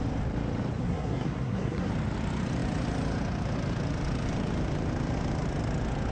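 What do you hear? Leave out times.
Go-kart engine running hard at speed, heard from on board the kart. Its pitch rises and falls slightly with the throttle.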